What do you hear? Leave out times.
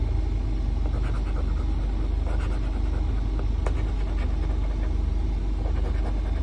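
A coin scraping the scratch-off coating from a lottery ticket in short rasping strokes with a few clicks, over a steady low hum.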